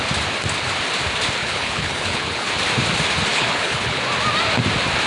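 Steady rain falling, with some gusty wind rumble on the microphone.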